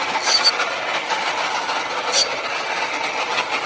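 Steady rushing noise on a boat at sea while a rod is bent under a heavy fish, with two short, sharp high clicks about two seconds apart.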